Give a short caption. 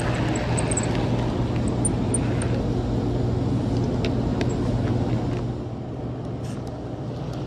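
HO-scale model train running along its track.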